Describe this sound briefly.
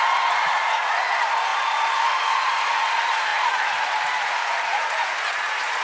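Studio audience applauding and cheering.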